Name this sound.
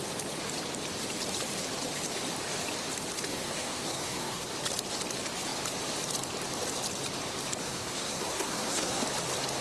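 river water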